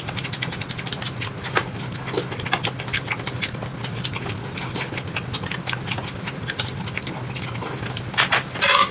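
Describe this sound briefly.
Close-miked eating: a person chewing dumplings dipped in chili sauce, with scattered small clicks and ticks of mouth and tableware, over a faint steady hum.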